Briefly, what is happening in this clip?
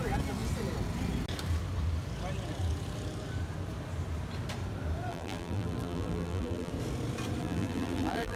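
Busy street ambience: a steady rumble of road traffic with indistinct voices of people nearby and a few short clicks.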